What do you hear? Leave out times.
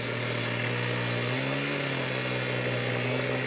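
Hilti two-stroke gas cut-off saw revved over and over, its pitch winding down after each rev.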